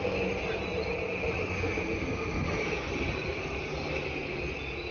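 Yamanote Line E235-series electric train moving along the platform. It is a steady rumble of wheels and traction motors with a constant high ringing tone above it.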